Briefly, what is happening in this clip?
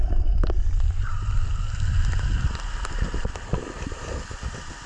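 Waterfall pouring into a rock pool.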